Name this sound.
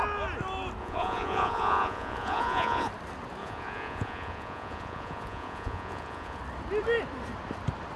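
players shouting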